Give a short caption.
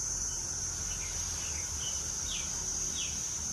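Steady high-pitched drone of insects in the garden.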